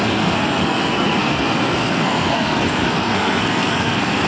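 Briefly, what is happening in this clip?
Unchalli Falls in full monsoon flood: a steady, loud rush of heavy falling water.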